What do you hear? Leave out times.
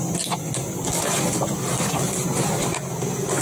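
Rustling and irregular sharp clicks of someone moving through undergrowth, with twigs and leaves underfoot and foliage brushing past, over a steady low hum.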